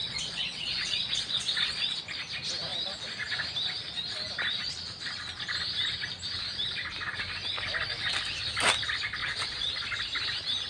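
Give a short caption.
Many small birds chirping and twittering in a dense, continuous high chorus.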